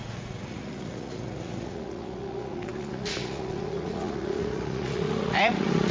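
A motor-vehicle engine runs with a steady hum that slowly grows louder, over street background noise. A brief high clatter comes about two and a half seconds in.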